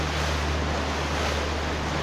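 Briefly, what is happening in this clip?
Wind and water rushing past a boat at sea, with a steady low engine hum underneath.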